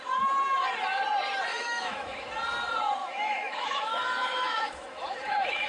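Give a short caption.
Ballpark crowd and players' voices: many overlapping shouted calls and chatter from the stands and dugout while the batter waits for the pitch.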